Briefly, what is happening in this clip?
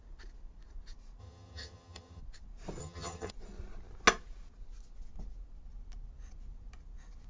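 Marker pen drawing short dashed strokes along a ruler on a board, with the ruler set down and shifted in scattered clicks and knocks.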